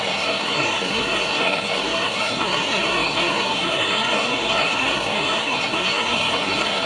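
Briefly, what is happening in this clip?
Frozen Armor SS single-stage phase-change cooler running steadily: a continuous mechanical hum and whir of its compressor and fan, with several steady tones over a hiss.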